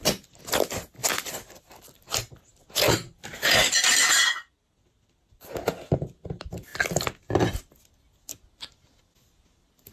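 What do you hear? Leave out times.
Glossy slime being squished, stretched and folded by hand, giving irregular sticky squelches, clicks and pops.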